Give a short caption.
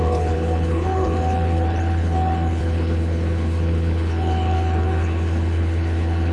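Skid-steer loader's diesel engine running steadily under working revs as the machine drives and shifts a metal creep feeder with its fork frame, a steady whine above the engine note. A few knocks of metal on metal.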